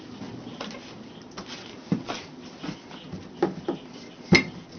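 Hands patting and pressing floured pie dough on a plastic cutting board, with a few light knocks and one sharper knock about four and a half seconds in.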